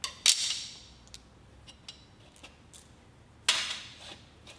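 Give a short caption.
Steel bolts and hand tools clinking and clattering against metal while the water pump housing bolts of an outboard gearbox are taken out: a handful of short clatters with faint ticks between.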